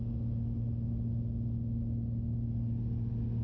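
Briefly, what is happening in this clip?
Light high-wing aircraft's engine and propeller droning steadily in flight, heard loud from inside the cabin.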